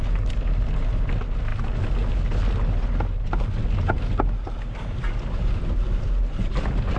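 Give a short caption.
Wind rumbling over an action camera's microphone as a mountain bike rides rough dirt and rock singletrack, with tyre noise and frequent rattles and knocks from the bike over the bumps.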